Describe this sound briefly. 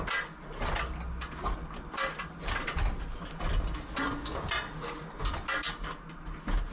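Irregular clicks and knocks of a person climbing up onto a profiled-steel-sheet roof.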